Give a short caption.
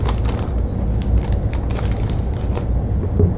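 Wax paper wrapper of a 1989 Score football card pack crinkling and tearing as it is peeled open by hand, in many small irregular rustles.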